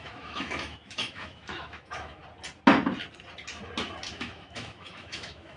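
Close eating sounds: people chewing and smacking on rice mixed with boiled egg and gravy, eaten by hand, in short irregular mouth noises, with one louder burst about two and a half seconds in.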